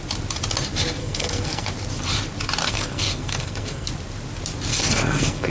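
Scissors snipping through thick sketchbook paper, a faint run of many short crisp clicks as the blades close again and again.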